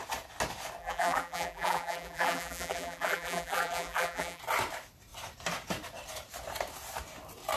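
Scissors snipping through a paper plate in a run of short, irregular cuts, about two or three a second.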